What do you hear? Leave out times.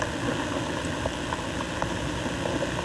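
Elk browsing in low conifer growth.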